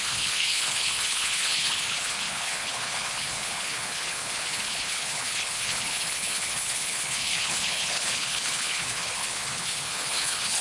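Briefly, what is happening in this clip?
Athearn N scale model trains running around a small oval track: a steady, high whirring hiss of the small motors and wheels on the rails, swelling several times as the trains pass close by.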